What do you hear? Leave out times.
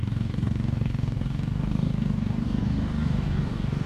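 Motorcycle engine running steadily at low speed.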